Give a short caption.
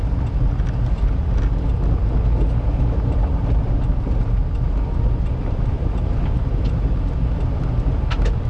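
Steady low rumble of a car's engine and tyres on a wet, slushy road, heard from inside the cabin while driving.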